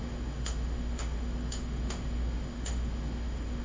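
Computer mouse clicking: about six faint, short clicks at uneven intervals over a low steady hum.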